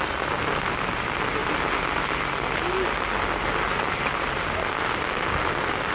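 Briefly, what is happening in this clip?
Steady rain falling, an even hiss of noise.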